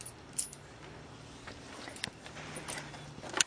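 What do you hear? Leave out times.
Metal dog tags on a collar jingling and clinking in short, irregular bursts as the dog moves about.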